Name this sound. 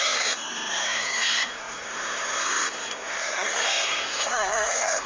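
parrot chick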